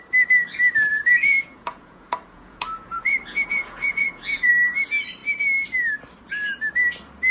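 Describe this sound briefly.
White cockatiel whistling a tune: a long string of clear, stepped notes with short breaks between phrases, and a few sharp clicks.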